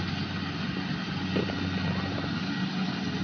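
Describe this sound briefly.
Rice combine harvester running steadily while cutting and threshing lodged rice.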